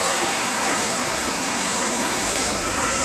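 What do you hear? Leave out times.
Jet airliner noise on an airport apron.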